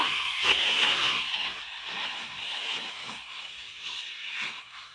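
ZD Racing MT10 RC monster truck tearing through dry fallen leaves: a loud rushing, crunching noise of tyres churning leaves, with irregular knocks, fading toward the end.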